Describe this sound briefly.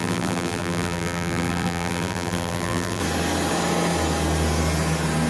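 Old upright vacuum cleaner motor running steadily while pushed back and forth over carpet, powered from an APC BVN900M1 battery backup running on battery.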